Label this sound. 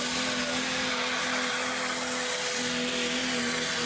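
pulling engine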